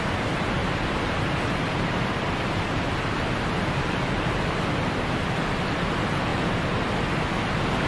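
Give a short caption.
Mountain stream cascading over boulders in a small waterfall: a loud, steady rush of white water.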